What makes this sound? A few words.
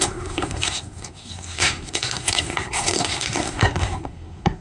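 paper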